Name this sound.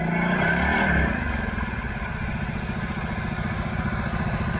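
ATV engine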